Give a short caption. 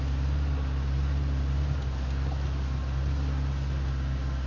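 Off-road 4x4 jeep engine running steadily at a constant pitch.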